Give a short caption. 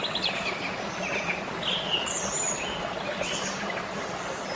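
Shallow stream rushing steadily over low rock ledges in small cascades, with many birds chirping and calling throughout; a few calls are rapid trills.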